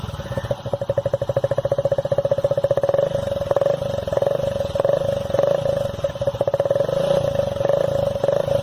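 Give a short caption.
Motorcycle engine running with its exhaust blowing into a plastic bottle hung just in front of the silencer outlet, which changes the exhaust note to sound almost like a KTM bike.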